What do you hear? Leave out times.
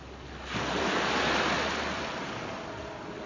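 Sea surf washing onto the shore.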